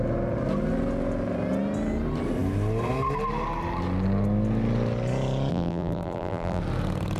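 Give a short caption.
Several V8 performance cars and sport pickups accelerate hard away one after another. Each engine revs up through the gears, the pitch climbing and falling back at each shift.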